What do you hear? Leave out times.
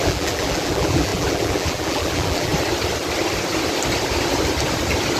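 Damaging thunderstorm winds rushing steadily through trees, with gusts buffeting the microphone.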